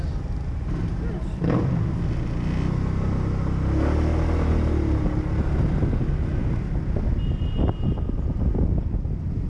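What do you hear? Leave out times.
Kymco Xciting 250 scooter's single-cylinder engine running while riding slowly in traffic, under a low rumble of wind on the microphone. The engine note rises and falls a few times as the throttle is opened and closed.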